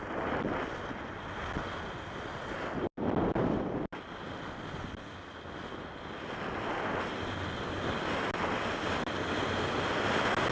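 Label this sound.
wind noise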